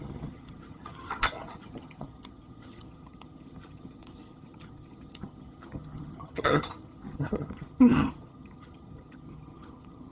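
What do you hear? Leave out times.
A person biting into and chewing corn on the cob, with a few short crunching and mouth noises spread through.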